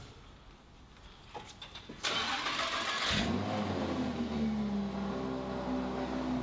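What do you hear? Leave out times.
Lamborghini Huracán's V10 engine starting: a few clicks and a thump.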